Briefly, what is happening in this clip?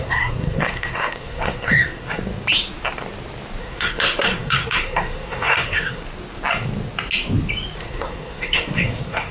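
Budgerigar chattering and warbling in quick short chirps and clicks.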